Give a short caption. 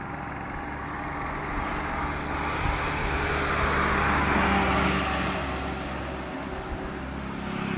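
Road traffic noise heard from a moving vehicle.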